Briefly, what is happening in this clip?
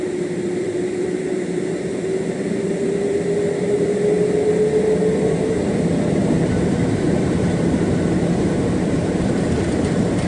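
Jet airliner's engines spooling up to takeoff thrust, heard from inside the cabin.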